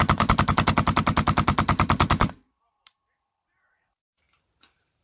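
PepperBall VKS launcher firing a rapid, even string of shots, about a dozen a second, that stops abruptly about two and a half seconds in. A single sharp click follows about half a second later.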